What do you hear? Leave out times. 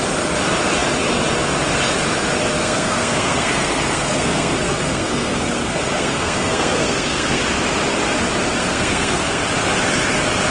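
Steady, even rushing noise of airport apron ambience with aircraft engines running.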